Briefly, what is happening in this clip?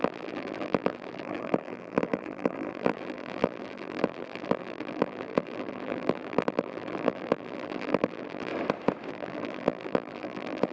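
Fireworks display.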